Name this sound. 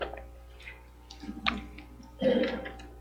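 book pages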